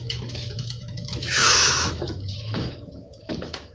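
Light ticks and scuffs of steps on concrete stairs, with a short hiss about one and a half seconds in, the loudest sound here.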